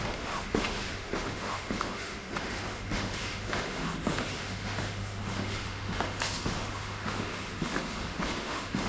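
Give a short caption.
Footsteps walking over stone and tiled paving through an arched passageway, short steps repeating throughout, over a low steady hum.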